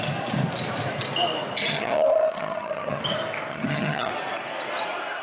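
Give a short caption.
Live game sound in a gymnasium: a basketball bouncing on the hardwood floor.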